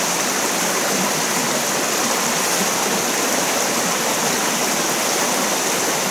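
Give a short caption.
Shallow rocky stream running over stones: a steady, unbroken rush of water.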